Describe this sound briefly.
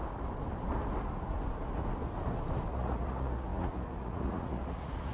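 Wind buffeting a microphone held outside a moving minibus, over the steady rumble of the van's tyres and engine at speed.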